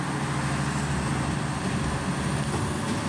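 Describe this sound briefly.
Diesel engine of a CCC Labrie MSL side-load garbage truck running steadily at idle.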